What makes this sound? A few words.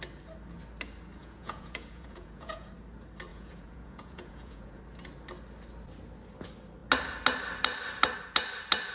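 impact wrench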